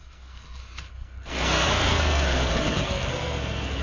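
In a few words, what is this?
pressure washer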